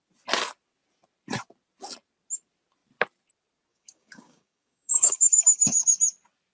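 A small bird calls a quick run of about ten high, slightly falling notes about four and a half seconds in. Around the call are scattered short rustles and a sharp click.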